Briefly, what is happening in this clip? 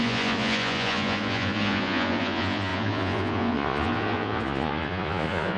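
Rolls-Royce Merlin V12 piston engines of a Lancaster, a Mosquito, a Spitfire and two Hurricanes flying past together in formation. It is a steady, loud propeller drone of several engines, and the engine notes fall slowly in pitch as the formation draws away.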